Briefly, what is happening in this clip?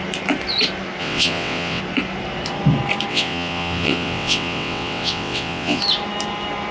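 Young sparrows, faint: scattered sharp taps and clicks at an irregular pace, with a few short, high chirps now and then.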